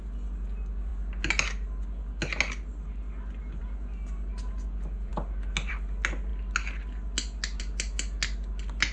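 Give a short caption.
Metal spoon stirring thick cream cheese icing in a glass mason jar.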